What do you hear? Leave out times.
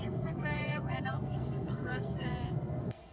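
Steady low drone of a moving vehicle heard from inside its cabin, with voices over it.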